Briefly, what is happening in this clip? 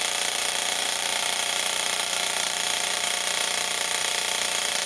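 Airsoft electric gun (G&G ARP 556) firing continuously on full auto, its motor and gearbox cycling without a break, steady in pitch and level.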